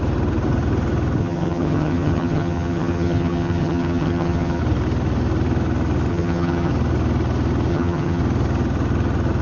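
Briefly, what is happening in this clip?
Quick H-140R mini rice combine harvester running steadily while it cuts and threshes standing rice, its engine and threshing gear making a continuous even drone.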